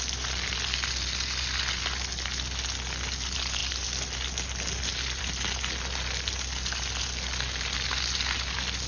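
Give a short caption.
Spray from a garden hose pattering steadily onto wet mulch and shallow puddles in the basin around a tree's trunk, a constant hiss of falling water.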